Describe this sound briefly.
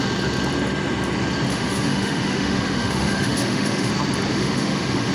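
A steady mechanical drone with a constant low hum, like an engine or motor running without change.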